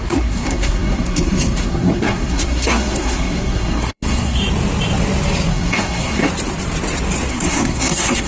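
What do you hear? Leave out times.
Workshop noise.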